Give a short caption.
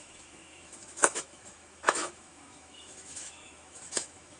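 A kitchen knife slicing a tomato and knocking on a wooden cutting board: a few sharp knocks.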